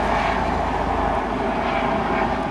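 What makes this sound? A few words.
road traffic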